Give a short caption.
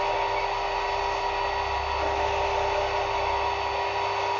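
Mini lathe running as it turns an aluminium bar: a steady motor whine with fixed tones.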